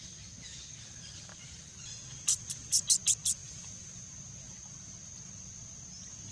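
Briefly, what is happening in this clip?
Outdoor ambience: a steady low rumble under a steady high-pitched drone.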